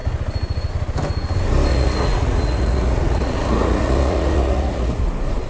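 KTM 390 Adventure's single-cylinder engine running under way, its note rising as the bike accelerates.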